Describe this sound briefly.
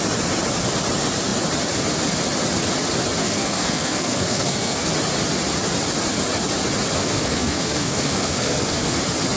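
Waterfall: white water rushing over rock ledges in a steady, unbroken hissing rush.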